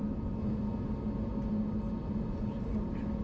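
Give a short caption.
Cabin drone of an Airbus A321-271neo with its Pratt & Whitney geared turbofan engines at idle as it taxis, heard from inside the cabin: a steady low hum with a strong low tone and fainter tones above it, with no thrust increase.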